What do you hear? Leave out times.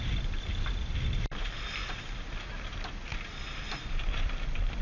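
Wind buffeting the microphone on a sailing yacht's deck, with a low rumble of gusts and the rush of the boat moving through the water.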